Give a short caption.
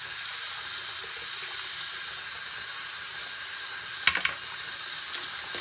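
Bathroom sink faucet running steadily, the stream splashing over makeup brushes and hands as they are rinsed and squeezed under it. Two brief knocks sound along the way.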